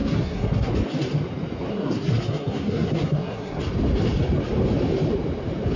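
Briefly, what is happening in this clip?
A long freight train rolling through the station.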